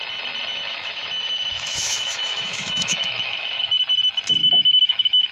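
Satellite signal from Kosmos-2407, received on 149.970 MHz and played through a Baofeng UV-5R handheld radio's speaker: a steady high tone broken by quick short gaps, over radio hiss. It is caught with interference inside the apartment.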